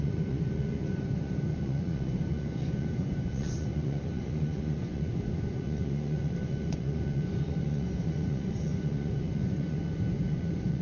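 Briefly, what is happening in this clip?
Steady engine and air drone inside a jet airliner's cabin, heard at a window seat beside its turbofan engine during the descent to land, with an even hum under it.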